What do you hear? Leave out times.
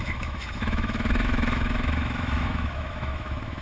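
KTM 400 EXC's single-cylinder four-stroke engine running as the trail bike rides a muddy, rutted lane, the revs rising and falling with the throttle.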